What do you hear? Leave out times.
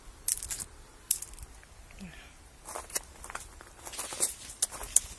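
Footsteps across grass and fallen leaves.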